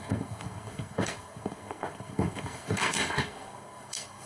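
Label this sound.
plastic toy pieces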